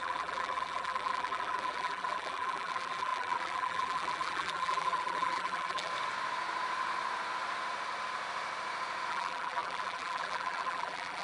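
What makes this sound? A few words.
motorcycle engine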